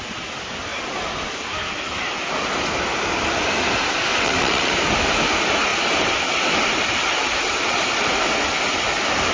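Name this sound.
wind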